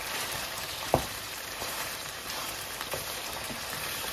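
Chicken pieces sizzling in hot oil in a karahi as a wooden spatula stirs them. A sharp knock of the spatula against the pan comes about a second in, with lighter knocks later.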